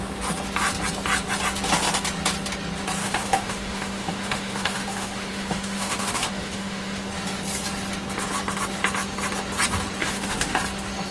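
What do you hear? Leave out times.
Felt-tip marker scratching across paper in quick, repeated strokes drawn along a wooden stick used as a straightedge, sped up fourfold, over a steady low hum.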